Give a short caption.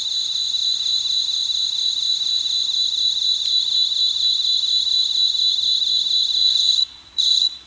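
Arduino-driven piezo buzzer sounding homemade siren patterns.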